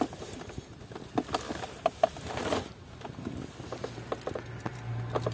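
Puppy's mouth making small scattered clicks and smacks as it licks and chews at food crumbs, with a low steady hum coming in about four seconds in.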